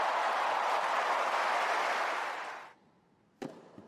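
Tennis crowd applauding and cheering after a point won, dying away after about three seconds. Near the end, a single sharp crack of a racket striking the ball as the next point begins.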